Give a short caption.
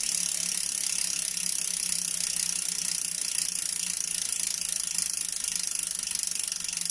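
Mountain bike rear freehub buzzing as the wheel spins freely, its pawls clicking so fast they blur into one steady ratcheting buzz.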